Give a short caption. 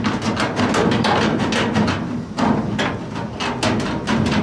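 Hand aviation snips cutting galvanized sheet-metal ductwork: a steady run of sharp crunching snips, with the thin steel sheet rattling and clanking as it is cut, broken by a few short pauses.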